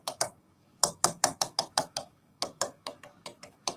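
A stylus tapping quickly on the glass of an interactive display board while short dashes are drawn, about five or six taps a second, with a brief pause about half a second in.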